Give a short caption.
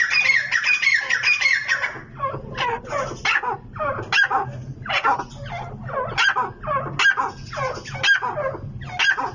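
Partridges (teetar) calling in fast, harsh, squawking chatter.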